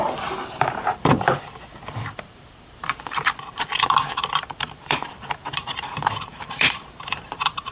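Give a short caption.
Hand ratchet clicking in quick runs as bolts are backed out of a Honda Grom's rear fender, mixed with scattered clicks and knocks of plastic fender parts and wiring being handled.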